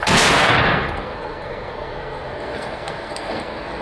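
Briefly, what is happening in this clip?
Rifle and pistol fire from several shooters on an indoor range.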